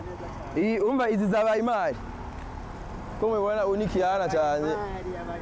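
A man speaking close to the microphone in two short phrases, with a pause between them, over steady low background noise.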